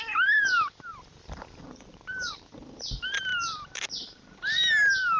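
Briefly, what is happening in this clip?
Young kitten meowing over and over in high-pitched cries.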